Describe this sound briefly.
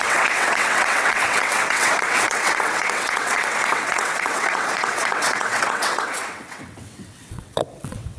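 Audience applauding.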